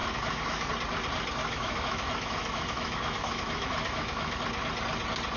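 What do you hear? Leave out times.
A bus's diesel engine idling steadily.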